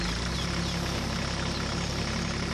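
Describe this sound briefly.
Sonalika GardenTrac DI 20 mini tractor's diesel engine idling steadily.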